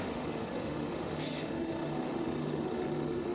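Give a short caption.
LHB passenger coach wheels screeching against the rails as the train moves out slowly, with repeated high-pitched squeals over a steady rolling rumble and some clatter.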